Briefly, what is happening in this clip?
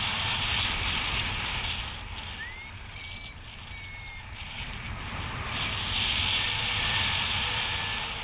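Wind rushing over the microphone of a paraglider in flight.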